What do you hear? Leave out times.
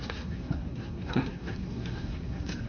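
Close-up chewing of a Hot Cheeto–coated mozzarella corn dog: crunching of the spicy chip crust with small mouth clicks and smacks, coming in scattered bursts.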